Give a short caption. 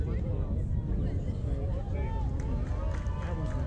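Overlapping voices of spectators and players talking and calling out, no single clear speaker, over a steady low rumble.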